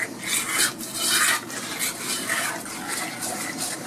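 A utensil stirring thick, glossy chocolate brownie batter in a stainless steel saucepan, a wet scraping against the pan in uneven strokes as an egg yolk is worked into the warm chocolate mixture.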